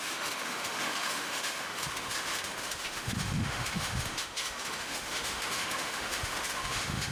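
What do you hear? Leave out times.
Heavy rain pouring steadily with a continuous hiss.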